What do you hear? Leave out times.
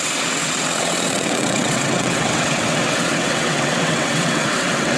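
Embraer 120 Brasilia's Pratt & Whitney PW118 turboprop engines running steadily at idle: a broad propeller-and-exhaust rush with a thin, high turbine whine over it.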